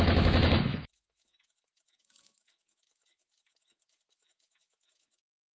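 A burst of rapid machine-gun fire lasting about a second, followed by faint scattered ticks.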